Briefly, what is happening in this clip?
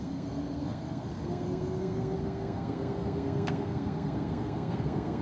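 PKP Intercity EP09 electric locomotive and its passenger coaches running along the platform.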